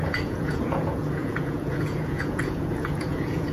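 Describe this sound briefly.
A plastic spoon stirring a baking soda and vinegar mixture in a small bowl: faint, irregular soft clicks and squishes, over a low steady hum.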